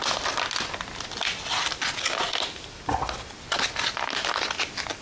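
Foil-laminate ration pouch of a Bridgeford filled French toast crinkling and rustling in short, irregular bursts as it is handled and pulled open.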